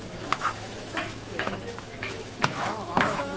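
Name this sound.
ladle stirring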